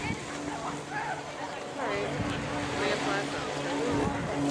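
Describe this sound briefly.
Scattered chatter of many people on a beach, with surf in the background.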